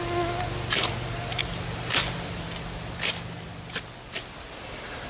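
Ferro rod struck with the back of an Air Force pilot survival knife, about six short scrapes at uneven intervals, roughly a second apart.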